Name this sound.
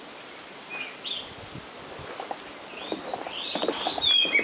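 bird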